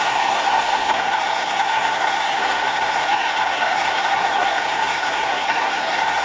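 Homemade wood lathe running steadily, spinning a wooden axe handle while sandpaper and then a cloth are pressed against it, giving a rubbing hiss over the machine's steady hum.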